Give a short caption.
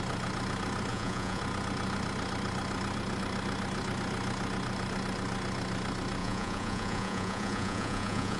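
Remote-control toy tractor's motor running steadily, its rear wheels spinning and digging into sand.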